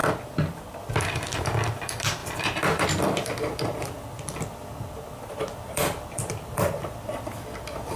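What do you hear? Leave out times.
Plastic K'nex rods and connectors clicking and snapping together as pieces are assembled by hand, in irregular sharp clicks.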